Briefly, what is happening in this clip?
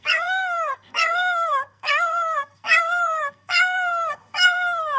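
French bulldog puppy howling.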